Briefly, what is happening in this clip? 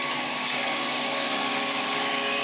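Engine of a mechanized paver-laying machine running steadily with a humming tone, while a few sharp clacks sound as concrete pavers are set.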